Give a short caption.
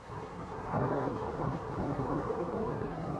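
Thunder from a lightning strike.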